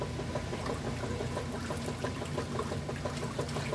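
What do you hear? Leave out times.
Top-loading washing machine starting to agitate a full tub of water.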